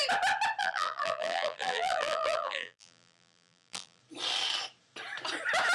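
Girls laughing and squealing in quick rhythmic bursts, then a single knife tap on a plastic cutting board about three and a half seconds in, a breathy burst, and more laughter that cuts off suddenly near the end.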